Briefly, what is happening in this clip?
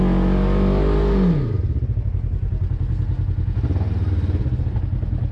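Side-by-side buggy engine heard from the driver's seat while driving through a sandy pit.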